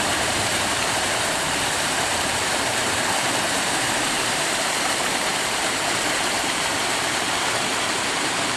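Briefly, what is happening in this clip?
A shallow rocky stream rushing steadily over stones and small cascades.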